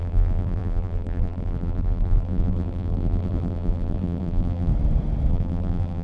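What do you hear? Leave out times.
Yamaha Tracer 9 GT's three-cylinder engine running as the motorcycle climbs through bends, its note rising and falling with the throttle, under a steady low rush of wind on the microphone.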